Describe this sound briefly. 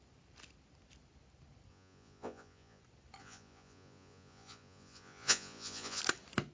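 Scattered crinkles, crackles and small clicks as glitter sequins and flat plastic confetti pieces are handled and dropped into a tray of slime.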